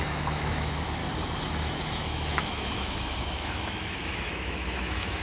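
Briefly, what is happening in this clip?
Steady low rumble of a motor vehicle and road noise.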